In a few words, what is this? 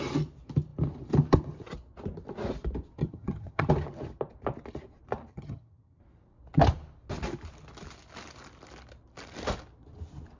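handling noise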